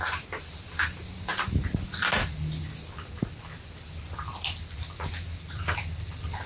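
Bobcat chewing raw chicken drumsticks: faint, irregular wet clicks and crunches, with one louder crunch about two seconds in.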